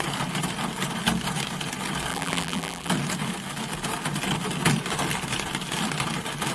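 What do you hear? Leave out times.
Rain falling on a car, a steady dense patter of drops with sharper individual drop hits now and then.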